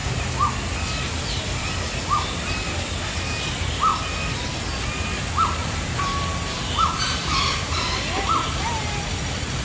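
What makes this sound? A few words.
bird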